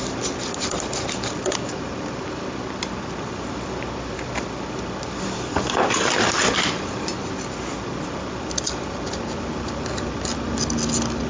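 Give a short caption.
Scattered small clicks and scrapes of hand tools working on the metal brackets and screws inside an opened iPhone 6 Plus.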